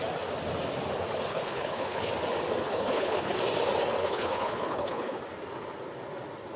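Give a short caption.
Gauge 1 model steam train running on the track: wheels rattling over the rails with a hiss of steam.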